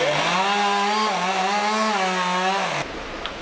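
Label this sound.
engine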